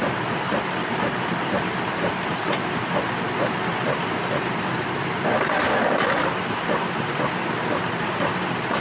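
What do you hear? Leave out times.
Steady background noise with faint regular ticking.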